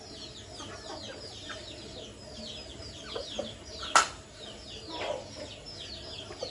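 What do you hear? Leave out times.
Chickens clucking as they feed, over a constant run of quick, high chirps that each fall in pitch.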